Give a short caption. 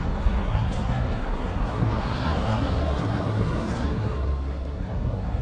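Steady low rumble of a car driving on the road, engine and tyre noise with wind on the microphone.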